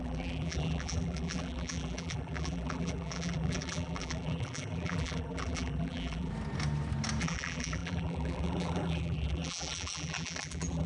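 Light, irregular metallic clicks and clinks of hand work on the loosened timing-belt idler pulley and its bolt, over a steady low hum, with small bursts of clinking about seven and a half and ten seconds in.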